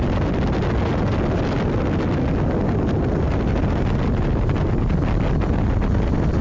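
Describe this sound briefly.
Steady wind rush buffeting the microphone of a camera mounted on a motorcycle riding at speed along an open road, with a constant low rumble underneath.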